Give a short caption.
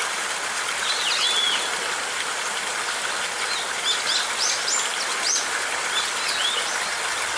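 Small birds chirping and calling, short high notes scattered throughout.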